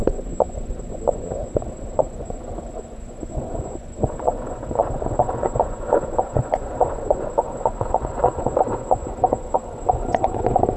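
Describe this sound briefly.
Muffled underwater sound of shallow river water heard through a submerged camera's waterproof housing.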